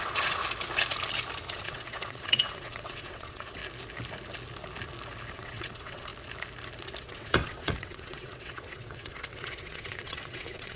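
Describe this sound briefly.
Eggs sizzling and crackling in hot avocado oil in a stainless steel frying pan.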